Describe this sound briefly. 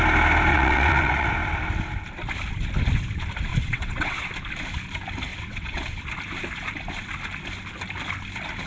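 Kubota DC-105X combine harvester running.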